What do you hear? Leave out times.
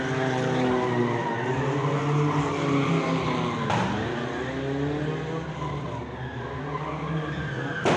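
Two sedans drifting, their engines revving up and down over and over while the tyres squeal and skid.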